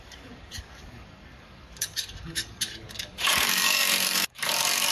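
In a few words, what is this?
power tool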